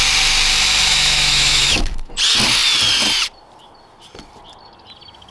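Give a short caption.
Power drill boring a pilot hole through the Ford Transit van's body panel.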